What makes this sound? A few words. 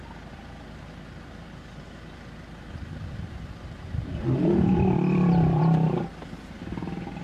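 hippopotamus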